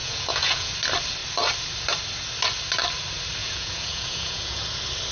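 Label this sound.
frying pork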